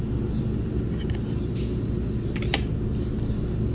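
Trading cards being handled and shuffled in a stack, a few soft clicks and slides of card on card over a low steady hum.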